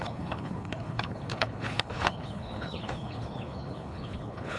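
Scattered sharp clicks and knocks from a handheld camera being picked up and moved, with small birds chirping faintly in the background.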